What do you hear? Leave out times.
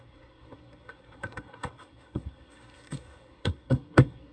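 Screwdriver backing self-tapping screws out of a plastic fan housing: irregular runs of small clicks and ticks as the screws turn and the driver shifts in the plastic.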